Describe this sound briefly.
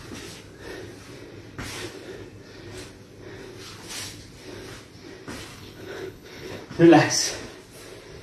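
A man breathing hard from exertion during repeated reverse lunges and squats.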